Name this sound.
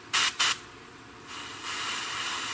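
airbrush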